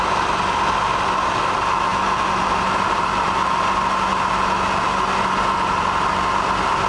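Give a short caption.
Steady drone of a light aircraft's engine and propeller in cruise, heard from inside the cabin, with a constant low hum and a strong mid-pitched whine that never changes.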